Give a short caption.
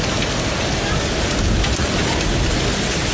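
Torrential wind-driven rain hissing steadily, with strong gusts of wind adding a deep rumble underneath.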